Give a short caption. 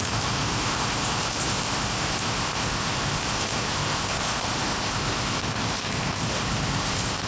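Scattered small crackles and snaps of dry leaves, twigs and soil as a porcini mushroom is gripped and worked loose from the forest floor, over a steady soft hiss.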